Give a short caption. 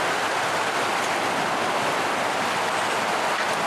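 Steady rush of water running and splashing through a river rapids ride's channel.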